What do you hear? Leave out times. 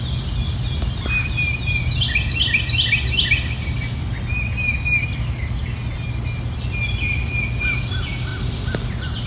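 Several songbirds singing together.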